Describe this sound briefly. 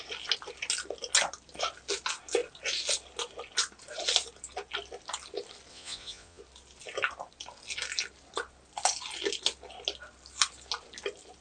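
Close-miked wet chewing and sticky mouth clicks from eating a roasted pork knuckle (schweinshaxe), irregular and continuous.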